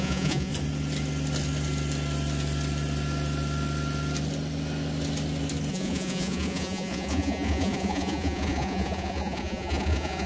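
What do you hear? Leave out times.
Compact diesel tractor engine (Kubota BX2380) running steadily, with a faint high whine coming and going over it.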